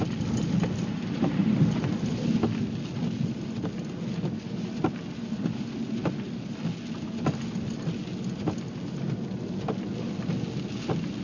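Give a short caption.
Car driving slowly on a snow-covered road, heard from inside the cabin: a steady low rumble of engine and tyres, with scattered irregular clicks and crackles.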